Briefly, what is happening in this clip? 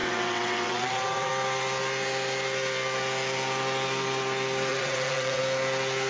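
Poulan Pro 200 MPH handheld leaf blower's two-stroke engine running, blipped up and down several times.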